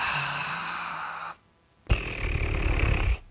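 A man breathes in deeply and then lets out a long sigh close to the microphone. These are two breaths of a little over a second each, and the second is louder, with a low rumble.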